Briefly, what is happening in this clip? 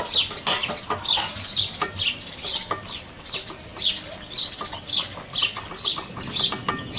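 A small bird chirping over and over in the background.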